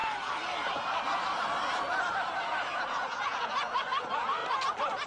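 A group of people laughing and snickering, many high voices overlapping.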